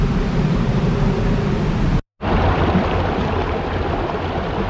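Shallow rocky mountain stream running, water rushing steadily over rocks and small rapids. The sound drops out for a moment a little over one and a half seconds in and comes back a little brighter.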